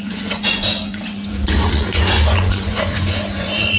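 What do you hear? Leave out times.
Fingers picking and sorting shredded raw vegetable salad (Manipuri singju) on a wooden tray, with light rustling and many small clicks and taps.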